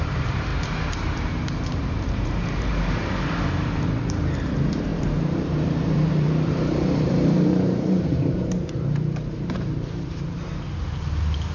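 Steady low rumble of a motor vehicle engine running, swelling a little midway, with scattered light clicks and rustling.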